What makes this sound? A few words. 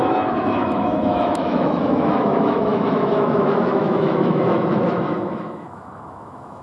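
propeller aircraft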